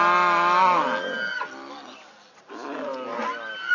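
Cattle mooing: a long, loud moo that ends about a second in, then a second, shorter call near the end.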